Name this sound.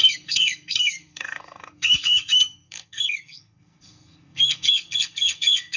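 myna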